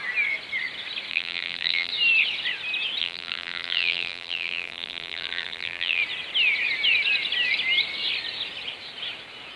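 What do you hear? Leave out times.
Several songbirds singing at once: a dense chorus of overlapping high chirps and trills with no break.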